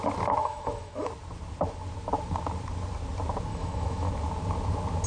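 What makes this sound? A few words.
bicycle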